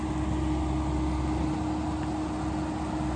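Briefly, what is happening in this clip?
Hydraulic excavator's diesel engine running steadily under load as it digs, with a constant hum.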